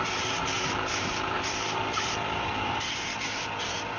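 A stiff paper sheet rubbed hard back and forth over a man's face and hair, making scratchy strokes about three a second, with a short break about halfway through.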